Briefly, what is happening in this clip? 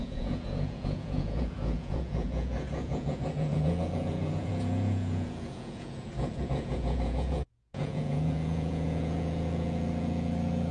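Cummins N14 straight-six diesel of a heavy truck running under load, heard from inside the cab, its revs climbing and falling away as the driver works through the gears. A faint high whine rises and falls with the revs.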